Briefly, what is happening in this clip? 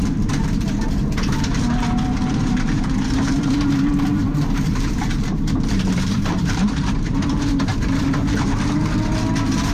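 Subaru rally car engine heard from inside the cabin under hard acceleration.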